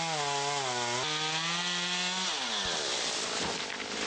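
Chainsaw cutting at full throttle, its pitch wavering and stepping as it works through the palm trunk, then winding down about two and a half seconds in as the throttle is released. Near the end come a couple of sharp thuds as the cut section of palm lands.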